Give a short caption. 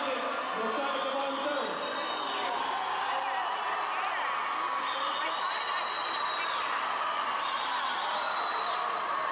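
Spectators cheering and shouting for the swimmers during a backstroke race, a dense crowd of voices in a reverberant indoor pool hall.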